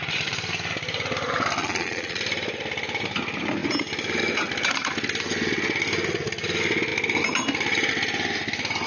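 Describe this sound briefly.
Mini tiller's small petrol engine running steadily at low throttle while it warms up after a choked cold start.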